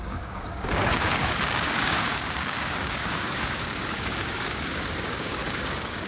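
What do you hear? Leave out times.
Powerboats running fast on the river.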